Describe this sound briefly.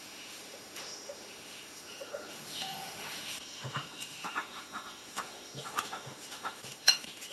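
Scattered light clinks and taps of kitchen utensils against dishes and pans, irregular, with a few sharper knocks standing out.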